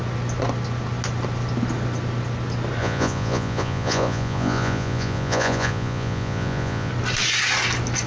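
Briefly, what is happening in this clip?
Light clicks and rustles of hands handling RC car ESC wires and metal bullet connectors.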